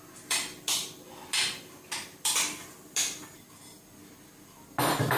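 A spoon scraping and clinking against a glass bowl as thick pastry cream is scooped out, in six short strokes, then two louder knocks near the end.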